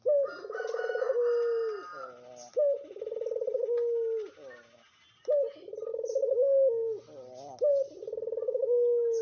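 Puter (domestic Barbary dove) cooing: four coos about two and a half seconds apart, each a short sharp note followed by a long rolling note.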